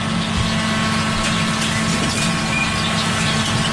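Steady, loud mechanical hum of commercial kitchen equipment, with a few dull knocks of a cleaver cutting a crab on a wooden chopping board.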